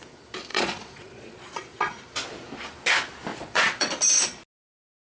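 Steel burner parts, a perforated sheet-steel diffuser plate and a square-tube manifold body, clinking and clanking as they are handled and set down on a workbench. There are about five separate knocks, the loudest near the end, and the sound cuts off suddenly after about four and a half seconds.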